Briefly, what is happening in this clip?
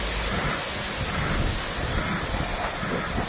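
Nilfisk pressure washer jet spraying water onto car paintwork: a steady, continuous hiss, rinsing foaming prewash off the bodywork.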